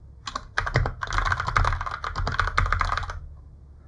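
Fast typing on a computer keyboard: a quick run of keystrokes that starts about half a second in and stops a little after three seconds.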